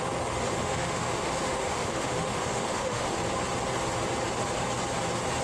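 Steady fan noise: an even whoosh with a faint steady hum under it, from the lab's exhaust fans.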